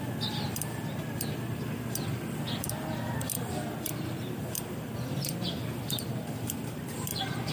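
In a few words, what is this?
rooster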